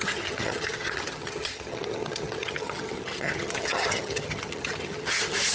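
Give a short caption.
Plastic tool-kit pouch crinkling and rustling as it is handled and its edge worked open, with many small irregular clicks and crackles.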